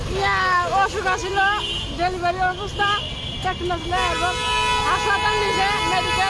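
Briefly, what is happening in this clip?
People talking over a constant low rumble.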